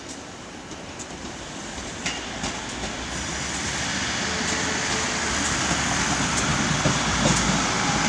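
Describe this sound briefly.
ScotRail Class 156 diesel multiple unit running past.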